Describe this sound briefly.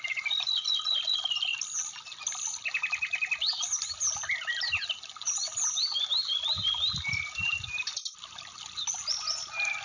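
Brown-chested jungle flycatcher (sikatan rimba dada coklat) singing a long, varied run of quick whistles, chirps and trills, over the steady trickle of a shallow stream.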